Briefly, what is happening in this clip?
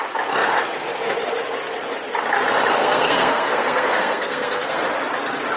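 Vintage diesel double-decker buses pulling away and driving past, one after the other.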